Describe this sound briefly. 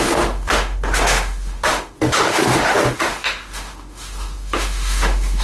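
Cardboard toothbrush boxes and paper packets rustling, sliding and knocking against each other as hands rummage through a cardboard shipping box.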